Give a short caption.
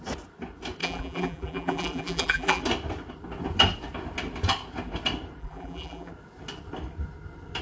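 Hotpoint NSWR843C washing machine during its final spin programme.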